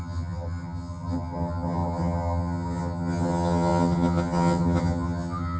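Vehicle engine revving, climbing in pitch from about three seconds in and loudest near five seconds before easing off, over a steady low rumble.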